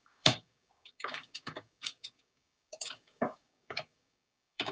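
Irregular clicks and taps on a computer keyboard and mouse, about a dozen short sharp clicks, some in quick little runs.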